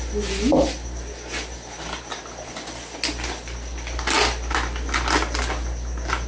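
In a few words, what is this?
plastic packet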